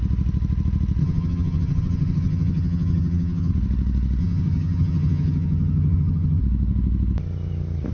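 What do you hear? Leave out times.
Royal Enfield Super Meteor 650's parallel-twin engine idling steadily through its exhaust.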